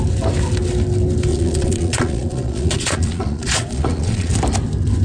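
Bubble wrap and packing tape being peeled and crinkled by hand, with small crackles throughout and three sharper crackles a bit over two, three and nearly three and a half seconds in.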